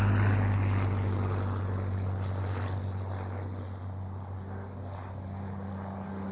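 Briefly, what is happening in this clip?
Three low flybys by Rolls-Royce Merlin V12–engined fighters, a Hawker Hurricane and Supermarine Spitfires: the engine sound swells as each plane approaches and drops in pitch as it passes.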